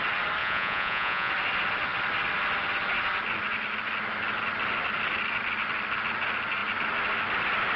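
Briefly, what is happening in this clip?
DJI F550 hexacopter's six brushless motors and propellers running in flight, heard from the onboard camera as a loud, steady whirring hiss. Faint tones in it shift in pitch now and then as the motors change speed.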